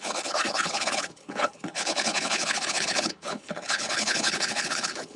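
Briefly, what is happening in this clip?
Wire brush scrubbing the metal cover plate of a raw water pump on a wooden board, cleaning off the old paper gasket.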